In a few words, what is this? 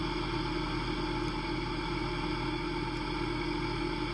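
lathe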